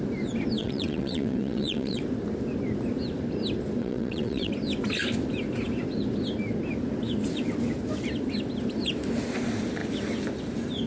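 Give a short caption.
Backyard chickens, hens and a rooster, clucking and calling while they forage, with many short high chirps scattered throughout over a steady low background noise.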